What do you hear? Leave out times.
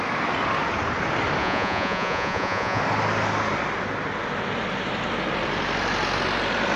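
Road traffic: cars passing one after another, each swelling and fading as it goes by, about six passes.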